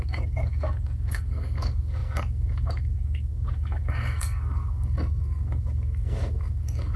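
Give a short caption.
Close-miked chewing of a large cooked shrimp: irregular wet clicks and crunches of the mouth.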